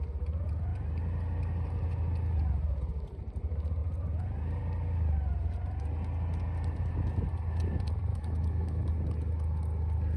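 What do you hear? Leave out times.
Motorcycle engine running at low speed with heavy wind rumble on the microphone.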